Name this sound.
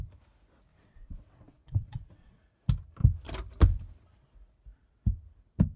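hammer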